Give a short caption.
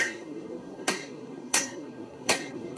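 Blacksmith's hand hammer striking red-hot steel on an anvil, knocking the edges off the piece rather than forging it.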